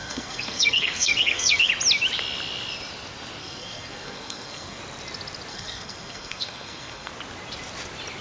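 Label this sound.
horse hooves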